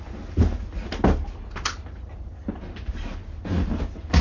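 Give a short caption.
Typing on a computer keyboard: several short runs of keystrokes separated by pauses.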